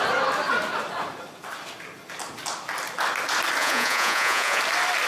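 Theatre audience reacting with voices, then applauding. The clapping starts about two seconds in and builds to full applause over the last half.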